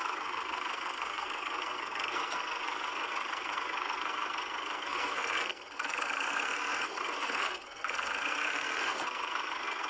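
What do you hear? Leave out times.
Small motor of a homemade toy tractor running with a steady whirring drone, broken by a few brief dips.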